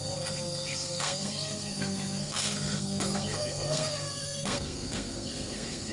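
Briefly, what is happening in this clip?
Insects trilling steadily.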